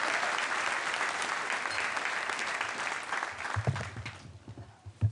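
Audience applauding, dying away about four and a half seconds in, with a few low thumps near the end.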